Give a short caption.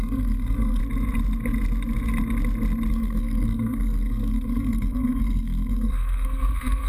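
Wind buffeting the microphone of an action camera on a moving bicycle, a steady low rumble mixed with road noise.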